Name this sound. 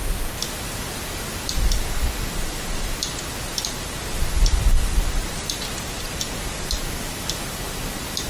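computer mouse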